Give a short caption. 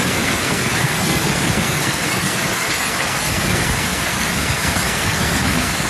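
Heavy rain falling steadily.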